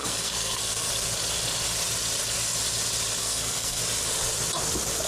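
Steaks and bratwurst sizzling on a gas grill, a steady hiss, with a single light click near the end.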